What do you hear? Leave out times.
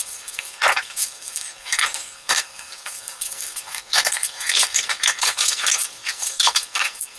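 Metal hand tools (wrenches, pliers) clinking and clattering against each other as they are handled and shifted in a steel tool chest drawer.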